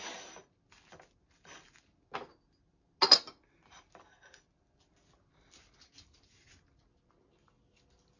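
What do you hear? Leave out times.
Cling film rustling and a plate being handled.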